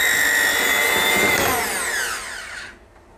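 Moulinex electric hand mixer with metal whisk beaters whisking eggs and sugar: a steady high motor whine. It is switched off about a second in and its pitch falls as it spins down.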